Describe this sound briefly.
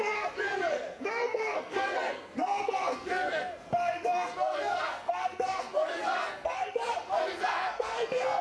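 A large crowd of marchers shouting together, many voices at once, loud and without a break.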